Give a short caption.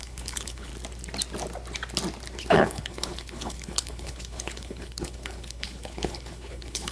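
American Akita puppy licking and chewing peanut butter from a plastic jar held inside his plastic cone collar.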